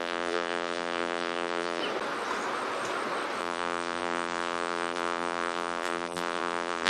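Forest ambience: a steady rushing hiss, with a bird repeating short, high, falling chirps about three times a second through the first half, and a very high, rapidly pulsing insect drone. A single sharp crack comes near the end.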